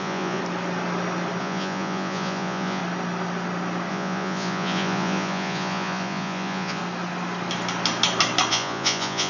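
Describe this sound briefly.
Wooden chopsticks beating eggs in a small stainless steel bowl.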